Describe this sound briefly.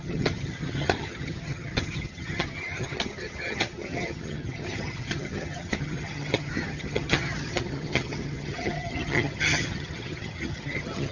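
Outdoor riverside ambience.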